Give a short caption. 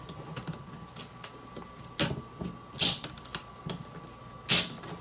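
Plastic clips of an Acer 5742Z laptop's screen bezel snapping loose as the front panel is pried off: a run of sharp snaps and smaller clicks at uneven intervals.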